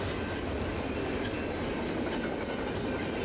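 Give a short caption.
Freight train cars rolling steadily past, wheels clicking over the rails, with faint high wheel squeal at times.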